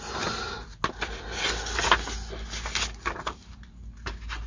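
Sheets of scrapbook paper rustling and sliding against each other as they are handled and turned over, in short scratchy strokes, with a brief lull near the end.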